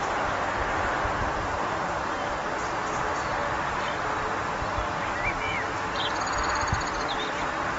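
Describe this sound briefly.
Steady rushing background noise with a few short bird chirps.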